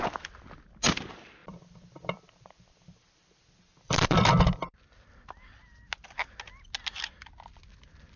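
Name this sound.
shotgun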